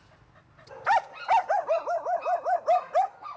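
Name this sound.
dog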